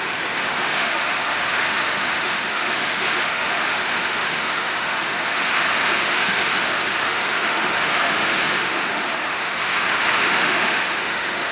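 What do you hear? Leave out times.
Small waves breaking against a rock breakwater and washing up a sandy shore.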